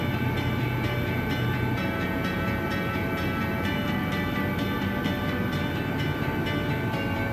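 Steady helicopter cabin noise heard from inside: the drone of the engine and rotors with a constant high whine running through it.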